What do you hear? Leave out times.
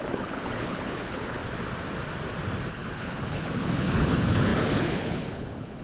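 Small waves breaking and washing up a sandy beach.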